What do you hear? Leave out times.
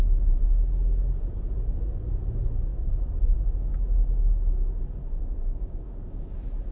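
Low, steady rumble of a car driving along a snow-covered highway, heard from inside the cabin: road and tyre noise with the engine underneath, swelling and easing slightly in level.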